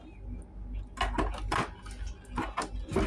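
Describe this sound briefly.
Hard plastic parts of a toy dog figure clicking, knocking and clattering as they are handled, with a couple of longer rustling bursts in between.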